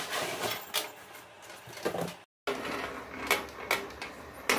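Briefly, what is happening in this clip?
Hands handling cardboard toy boxes and small toys.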